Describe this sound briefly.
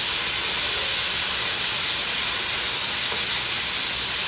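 Oxy-fuel cutting torch with its cutting-oxygen trigger held down, giving a steady loud hiss as the oxygen jet cuts through the preheated metal.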